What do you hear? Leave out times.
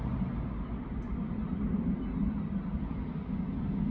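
Steady low background rumble, even and unbroken, with no distinct events.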